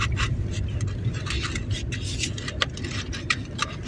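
Low, steady rumble inside a car cabin moving slowly in traffic, with scattered faint scratchy clicks and rubs.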